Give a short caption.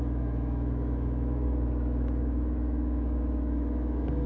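Excavator's diesel engine running steadily, heard from inside the operator's cab.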